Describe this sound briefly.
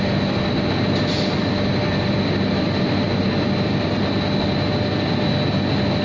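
Cold pad batching dyeing range running steadily: a continuous machine hum with a constant high whine over it and a few faint clicks now and then.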